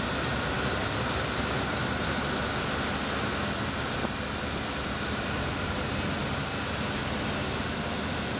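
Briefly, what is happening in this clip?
A boat under way at speed: a steady rush of wind and water over the low drone of its engines.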